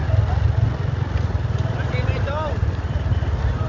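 Outdoor road ambience of motorbike traffic and a crowd: a steady low rumble, with a faint voice about two seconds in.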